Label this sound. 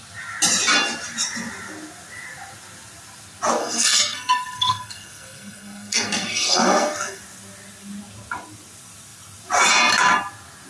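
spoon and wok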